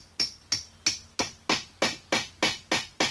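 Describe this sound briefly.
Claw hammer tapping a metal lathe part into place.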